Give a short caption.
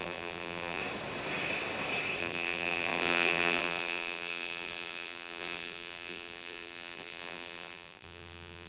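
Oxy-acetylene torch flame fuse-welding a steel plate into the square knockout of a steel disc blade.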